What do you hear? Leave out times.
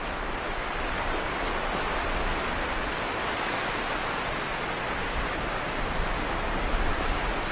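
Sea waves washing onto the shore.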